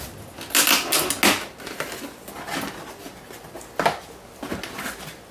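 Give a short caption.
Cardboard shipping box being opened by hand.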